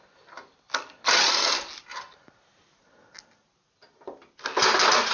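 Cordless DeWalt impact driver loosening star bolts on a Ford Bronco's steel front bumper, in two short runs of rapid hammering: one about one and a half seconds in and a second starting near the end.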